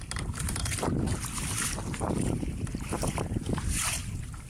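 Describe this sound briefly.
Wind buffeting the microphone, with the repeated splash of double-bladed kayak paddle strokes in choppy sea water.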